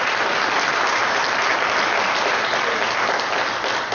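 An audience applauding: a dense, steady round of clapping from a roomful of people that dies away near the end.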